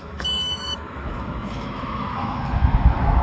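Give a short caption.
Payment terminal's PIN pad beeping: a quick run of four short beeps and a fifth soon after, like key presses.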